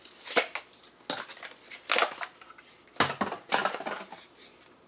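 Hard-to-open product packaging crackling and crunching as it is forced open by hand, in a series of short bursts with the loudest about half a second in and just after three seconds.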